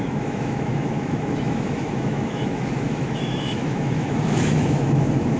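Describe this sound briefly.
Steady engine and road noise of a vehicle driving along a road.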